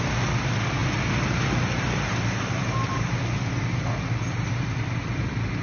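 ATV engine running at a steady pace under a loud, even rush of wind and riding noise.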